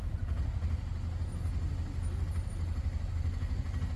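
Low, steady rumble of a small Suzuki hatchback's engine running close by as the car creeps along a busy street.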